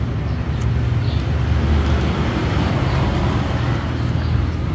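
Steady low rumble of road traffic, swelling as a vehicle passes about two to three seconds in.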